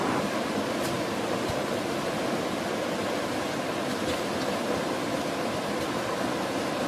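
Steady rush of water from a shallow rocky stream running over stones, with a few faint clicks.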